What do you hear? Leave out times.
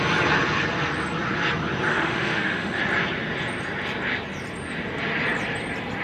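Engine drone of a passing aircraft.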